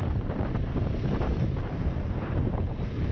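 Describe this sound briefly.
Off-road motorbike being ridden along a rough dirt track: wind buffeting the microphone over the engine's running, with many small knocks from the bumpy ground.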